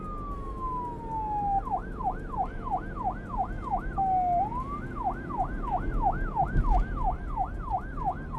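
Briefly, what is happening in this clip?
Police siren: a long falling wail.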